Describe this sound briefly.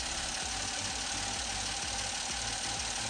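Old car engine idling on a freshly rebuilt carburettor as the idle screw is tuned toward the highest, smoothest idle.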